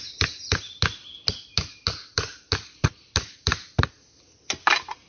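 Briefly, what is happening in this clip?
Wood being chopped with a blade while shaping a spoon blank.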